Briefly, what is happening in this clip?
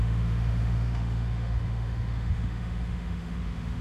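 Sany SY50U mini excavator's diesel engine running steadily as the machine works, digging out saplings and stumps, with a few sharp knocks along the way.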